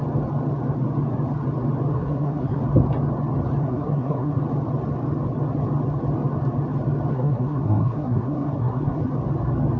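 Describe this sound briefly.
Steady low hum with a faint hiss of room background noise.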